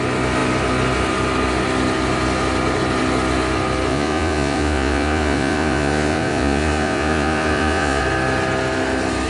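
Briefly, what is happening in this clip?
A 30 hp outboard motor runs at a steady, high cruising speed, driving a small boat, with the rush of water and spray from the wake beneath it.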